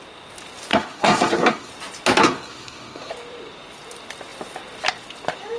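Plastic soapmaking utensils, a spatula and pouring pitchers, knocking and clattering in two loud bursts about one and two seconds in, followed by a few lighter clicks and scrapes.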